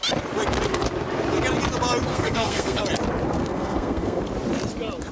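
A half-second of silence, then steady wind buffeting the microphone during a storm, with faint voices under it.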